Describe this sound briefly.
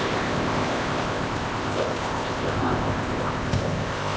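Sea swell washing and sloshing against the rock walls inside a sea cave, rising and falling in a few slow surges.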